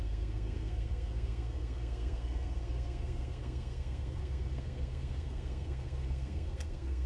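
Mitsubishi L200 pickup driving on a wet dirt road, heard from inside the cab: a steady low engine and road drone under a haze of tyre and rain noise. There is a single sharp click about six seconds in.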